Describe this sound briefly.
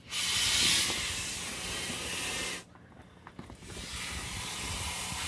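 Breath blown by mouth through the valve of an inflatable vinyl globe.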